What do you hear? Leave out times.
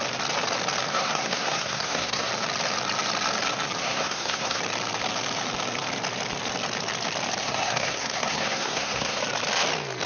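Supercharged engine of a front-engine dragster running loudly through its open headers at idle.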